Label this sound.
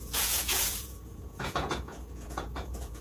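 plastic bag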